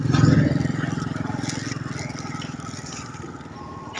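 Motorcycle engine running with an even pulsing note, loudest at the start and fading steadily over the few seconds.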